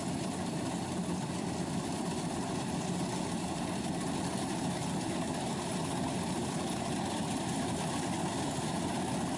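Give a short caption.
Kubota combine harvester running steadily as it cuts and threshes ripe rice, its engine and threshing works a continuous drone that grows a little louder as the machine comes closer.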